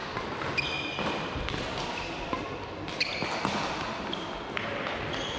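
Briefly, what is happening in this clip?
Players' shoes squeaking on an indoor court floor, with sharp racket hits and footfalls during a rally, in a large echoing hall.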